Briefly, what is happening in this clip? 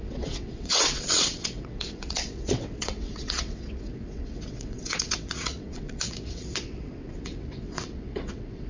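Scattered short clicks and rustles of paper cards and clear tape being handled and pressed down.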